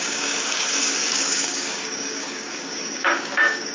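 Tamarind water poured into a hot clay pot of fried garlic and masala, sizzling and hissing, the hiss fading after the first couple of seconds. Near the end a steel spoon knocks twice against the pot.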